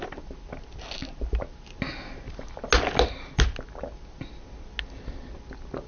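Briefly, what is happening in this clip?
Mouth sounds of sipping through a straw from a plastic tumbler, with chewing.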